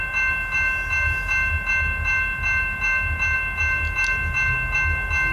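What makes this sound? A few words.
level crossing bell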